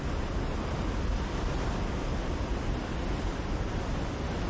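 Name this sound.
ocean waves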